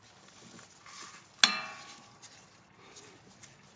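Breaker bar and 14 mm socket on a stabilizer bushing bracket bolt: faint metal clicks and scrapes, with one sharp metallic clank about one and a half seconds in that rings briefly.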